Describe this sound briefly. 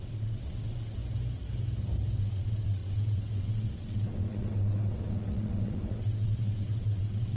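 A steady low rumbling hum, with no speech over it.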